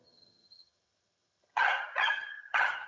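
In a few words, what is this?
dog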